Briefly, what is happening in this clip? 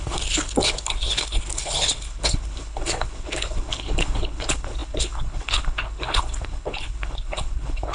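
Close-miked eating: a person biting into and chewing a thick slice of crisp fried bread, a long run of crunches and small mouth clicks.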